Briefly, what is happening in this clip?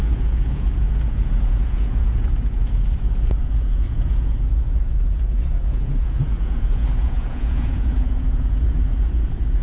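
Toyota Land Cruiser 70 Series driving slowly down a wet dirt track, heard from inside the cabin: a steady low engine and tyre rumble with a few light clicks and knocks.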